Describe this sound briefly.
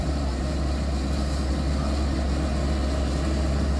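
Hyundai 210 crawler excavator's diesel engine running steadily while it works, with bursts of clatter from earth and stones.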